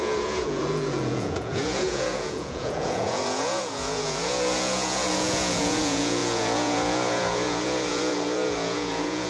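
A dirt-track modified race car's engine at racing revs. The revs drop sharply about one and a half seconds in and climb back over the next two seconds, then hold high with a slightly wavering pitch as the car slides through the turn.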